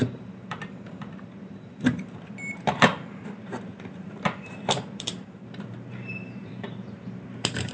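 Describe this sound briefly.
Light, scattered clicks and taps as bare wire ends are pushed into the holes of a plastic switchboard socket and the board is handled, over a faint steady low hum.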